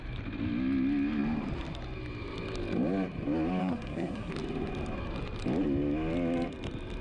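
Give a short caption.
2023 KTM 300 XC's single-cylinder two-stroke engine being ridden hard, revving up and falling back again and again through the gears.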